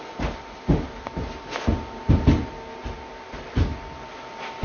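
About ten irregular soft thumps and knocks, unevenly spaced, over a faint steady hum.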